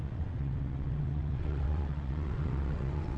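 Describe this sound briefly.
Steady street traffic noise, a continuous low rumble of passing vehicles with no single event standing out.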